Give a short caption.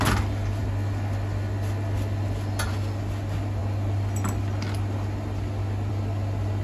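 Corded electric drill boring a hole in an arcade fruit machine's button panel.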